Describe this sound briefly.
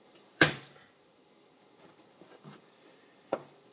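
Chinese cleaver smashing garlic cloves flat on a plastic cutting board.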